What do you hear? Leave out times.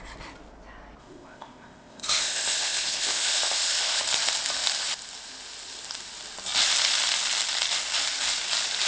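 A few light utensil clicks and knocks.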